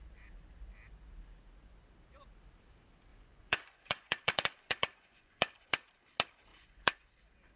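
A rapid volley of about a dozen shotgun shots from several duck hunters firing together, starting a little under four seconds in and ending about three seconds later. A few faint quacks come before the shooting.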